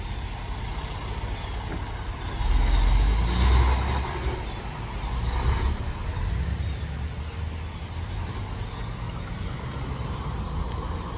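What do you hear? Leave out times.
Road traffic at an intersection: cars and trucks driving past.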